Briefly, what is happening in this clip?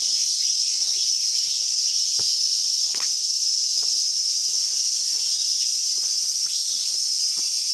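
Cicadas droning in a steady, high-pitched chorus, with faint footsteps on stone steps at a walking pace beneath it.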